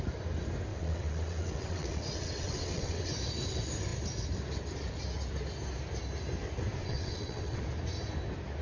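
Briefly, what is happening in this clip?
Canadian National freight train's cars rolling past at close range: a steady rumble of steel wheels on the rails, with brief high wheel squeals now and then.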